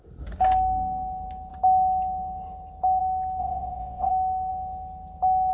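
A 2018 Chevrolet Silverado's 5.3-litre V8 starts about half a second in and keeps running steadily, under the dash warning chime dinging five times, about every 1.2 seconds. The chime is the loudest sound.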